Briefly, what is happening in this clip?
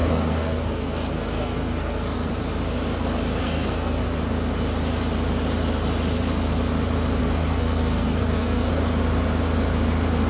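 A steam-hauled heritage passenger train standing at a station, with a steady low machine hum.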